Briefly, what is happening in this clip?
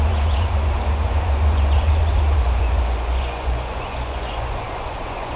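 Outdoor riverbank ambience.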